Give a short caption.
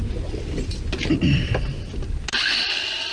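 Handling clatter of a small brass part.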